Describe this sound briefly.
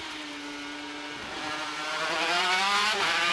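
Yamaha TZ250 two-stroke twin racing engine heard onboard at race speed, revving hard; its pitch climbs and drops back in steps as the rider changes gear.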